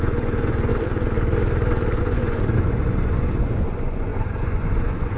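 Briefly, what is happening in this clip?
TVS Apache RTR 160 BS6 motorcycle's single-cylinder engine running steadily at low speed over a rough dirt track, with tyre and road noise.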